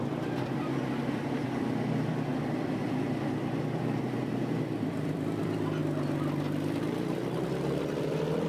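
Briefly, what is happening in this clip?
Engines of vintage military vehicles driving slowly past one after another on grass.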